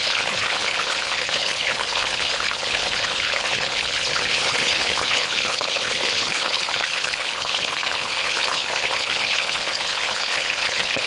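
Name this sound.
frying food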